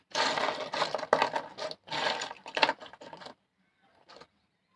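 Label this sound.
buttons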